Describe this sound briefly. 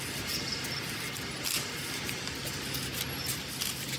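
Scotch-eyed auger bit turned by hand, its cutters boring into a dead wooden log: faint scattered clicks and creaks of wood being cut.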